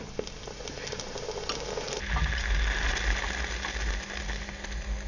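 Yeast donut dough sizzling as it fries in hot oil at 180 °C in a deep fryer basket, a steady bubbling hiss. A low steady hum comes in about two seconds in.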